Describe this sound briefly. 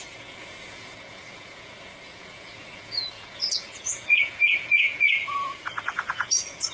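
Nightingale singing: loud phrases of rapid repeated notes, whistles and trills.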